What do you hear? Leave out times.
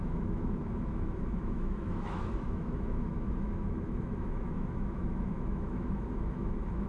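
Steady low rumble of a car driving at road speed, heard from inside the cabin: tyre and engine noise.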